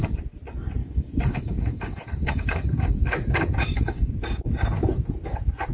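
Ratchet wrench clicking in quick runs on the blade bolt of a riding mower's cutting deck as the blade is taken off for sharpening, over a low rumble.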